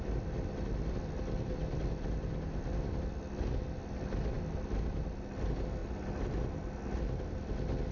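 1987 VW Vanagon engine idling roughly with a misfire, sounding like it is about to stall. The misfire is traced to the ignition coil multi-striking, which the technician takes for the engine computer current-limiting the coil.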